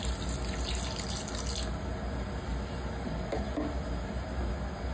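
Water poured from a container into a pan of chicken feet braising in adobo sauce, splashing for about two seconds as the braise is topped up. Two short knocks follow a little past the middle.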